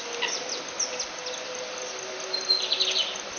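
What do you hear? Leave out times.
Countryside ambience of insects and birds: a dense, high chirring throughout.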